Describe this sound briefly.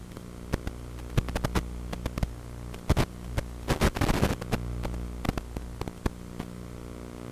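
Steady electrical buzz and hum at a fixed pitch, swelling and fading in level, broken by frequent crackles of static: the audio channel of an analog FPV video feed recorded on DVR during flight.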